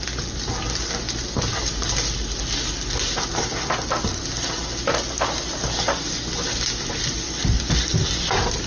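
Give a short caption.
Sliced ginger and onion sizzling in hot olive oil in a nonstick pan: a steady frying hiss, with the spatula scraping and tapping against the pan as the pieces are stirred.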